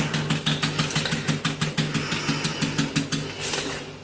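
Spice shaker of sweet paprika being shaken over a bowl: a fast run of short rattling clicks, about five a second, stopping about three and a half seconds in.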